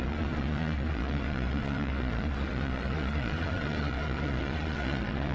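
Antares rocket's first-stage engines firing during ascent, heard as a steady, loud, dense rumble strongest in the low end, with the first stage performing nominally.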